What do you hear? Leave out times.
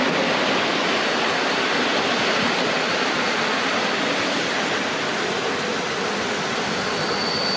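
EU07 electric locomotive hauling a passenger train, approaching and passing.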